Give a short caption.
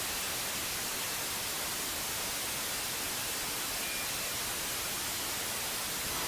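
Steady hiss of open-squelch narrowband FM static from a HackRF software-defined radio receiver tuned near 5.86 GHz, with no signal on the channel.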